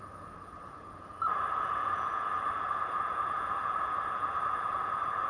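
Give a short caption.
US Robotics V.Everything 56K modem's speaker playing a V.90 dial-up handshake carried over a VoIP line.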